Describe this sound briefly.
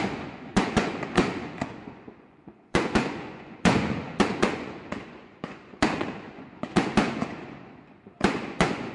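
Mascletà firecrackers.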